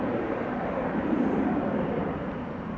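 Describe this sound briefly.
Yakovlev Yak-130 jet trainer's twin turbofan engines in flight, a steady jet roar.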